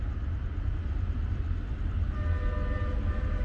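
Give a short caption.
Horn of an approaching diesel train sounding two long blasts, each a chord of several steady tones.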